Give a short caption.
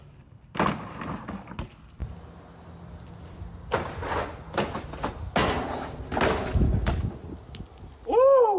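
BMX bikes landing on and knocking against wooden benches during tricks: a run of separate sharp knocks and clacks, with short shouts between them.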